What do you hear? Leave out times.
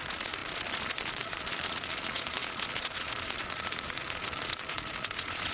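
Norfolk Southern intermodal freight train: the diesel locomotives' steady drone and tone grow louder over the hiss of rain as they approach.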